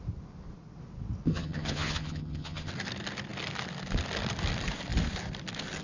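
Paper bag and paper wrapping rustling and crinkling as the bag is opened and a wrapped pastry is pulled out, starting about a second in and going on continuously.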